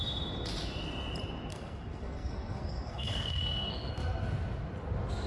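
Echoing sports-hall sounds: rubber-soled shoes squeaking on the wooden court, a few ball thuds, and faint voices in the background.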